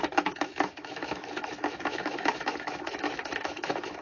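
The plastic pump plunger of a 1993 Mattel McDonald's Happy Meal Magic Drink Fountain toy being pumped up and down rapidly to mix the drink in its tank: a fast, even plastic clatter.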